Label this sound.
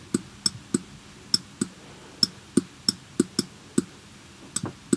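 stylus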